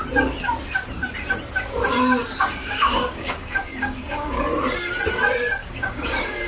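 A flock of broiler chickens clucking and peeping, many short calls overlapping.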